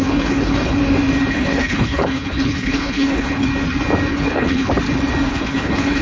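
Freight train of covered hopper cars rolling past: a steady loud rumble of steel wheels on rail, with a few sharp clacks of wheels crossing rail joints between about one and a half and four and a half seconds in.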